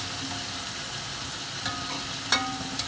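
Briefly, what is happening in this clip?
Beef and fried onions sizzling steadily in an aluminium pot, with scattered clicks of a metal ladle against the pot.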